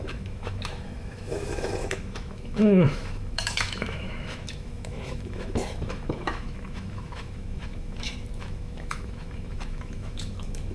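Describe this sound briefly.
Metal spoon clinking against a ceramic bowl while broth is slurped off the spoon, with mouth and chewing sounds.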